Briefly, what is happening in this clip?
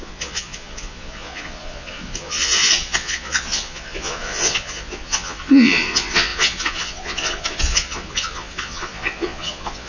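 Raw black tiger prawns being peeled by hand, their shells crackling and clicking wetly, with close-up chewing of the raw meat.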